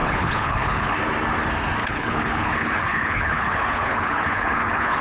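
Steady jet-engine noise from airliners moving on the runway and taxiway, with a faint click about two seconds in and a few faint bird calls.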